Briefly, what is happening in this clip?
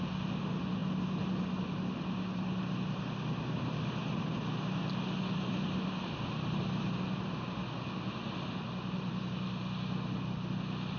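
Steady rushing wind noise on an outdoor nest-camera microphone.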